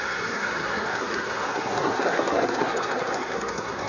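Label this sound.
steam locomotive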